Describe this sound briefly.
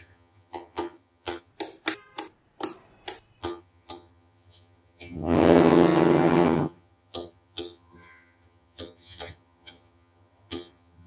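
Small magnetic balls clicking and clattering as strips of them are snapped together and pressed onto a larger build.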